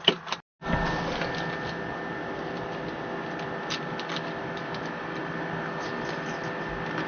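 Metal spoon clinking and scraping now and then in a bowl of cereal as a child eats. Under it runs a steady machine hum with a high whine. The sound drops out to silence for a moment about half a second in.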